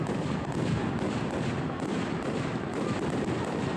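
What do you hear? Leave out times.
Fireworks going off in a rapid, unbroken barrage of bangs and crackling pops, with coloured bursts following rising sparkling tails.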